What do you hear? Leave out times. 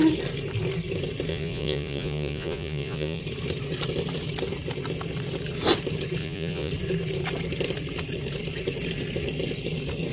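Water running from a kitchen tap into a stainless-steel sink while wet hands lather a bar of soap under the stream.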